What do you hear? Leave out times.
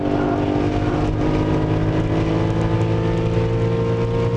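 Race car's engine heard from inside the cabin, run hard around a track.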